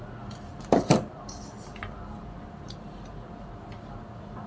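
Two sharp clicks in quick succession about a second in, from parts being handled on the exposed clutch side of a stripped-down Stihl 440 chainsaw, followed by a few faint ticks over a steady low hum.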